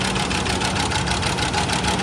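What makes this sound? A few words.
car engine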